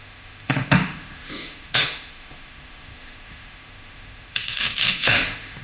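A few knocks of handling about a half and one and a half seconds in, then a chef's knife cutting through a leek on a plastic cutting board: a quick run of cuts near the end, the blade knocking on the board, the last cut the loudest.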